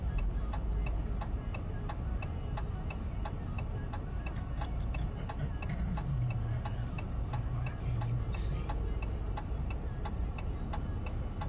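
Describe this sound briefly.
A car's turn-signal indicator ticking steadily and evenly in the cabin, over a low rumble of the idling car and passing traffic.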